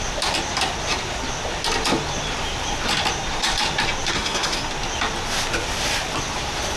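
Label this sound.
clicks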